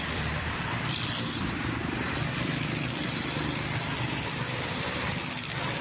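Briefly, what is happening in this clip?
Loud, steady crowd noise: a continuous hubbub of many voices during a fight.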